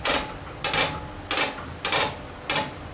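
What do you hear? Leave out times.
Cast-iron 5C indexer's spindle turned by hand.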